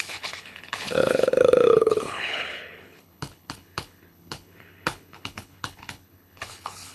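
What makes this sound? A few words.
voice; book handling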